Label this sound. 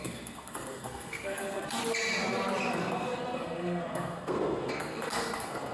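table tennis ball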